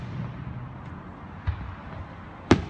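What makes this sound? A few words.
fireworks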